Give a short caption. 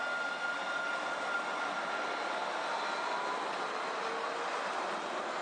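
Alstom Citadis tram of the Dubai Tram running along its track, a steady rolling rumble throughout.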